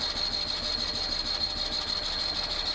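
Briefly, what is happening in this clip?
Engine lathe turning a shaft's Eutalloy-welded bronze-nickel build-up, the tool taking a heavy cut, with a steady high whine over the running of the machine.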